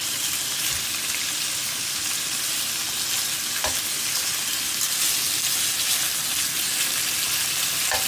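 Bacon sizzling as it fries in a pan of butter and oil, a steady hiss, with two sharp taps about four seconds apart.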